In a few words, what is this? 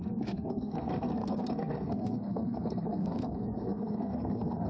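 wind noise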